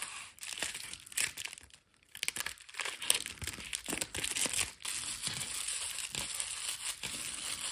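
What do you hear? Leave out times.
Bubble wrap crinkling and crackling irregularly as it is cut and folded by hand around small crystal pieces.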